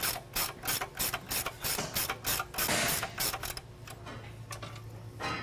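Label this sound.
ratchet wrench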